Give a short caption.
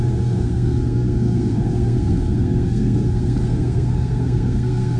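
Outboard motor of an inflatable boat running steadily at speed.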